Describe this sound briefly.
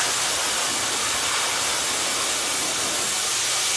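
High-velocity dog dryer blowing a steady rush of air with a faint high whine, blasting out a thick shedding dog coat.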